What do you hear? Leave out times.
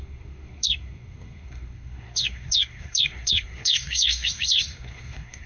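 Bar-winged prinia (ciblek) singing vigorously.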